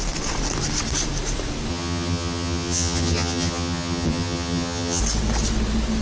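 Small cardboard game cards being slid one at a time off a hand-held deck: faint flicking rustles in three short clusters, near the start, about two and a half seconds in and about four and a half seconds in.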